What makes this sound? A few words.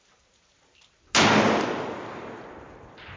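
rifle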